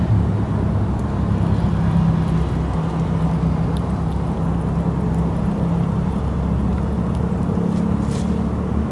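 A steady low engine hum with a pitched drone at the bottom, even in level throughout.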